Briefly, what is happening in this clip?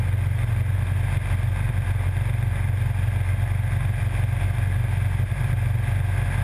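Motorcycle cruising at a steady speed: a constant low engine drone mixed with wind and road noise, with no change in revs.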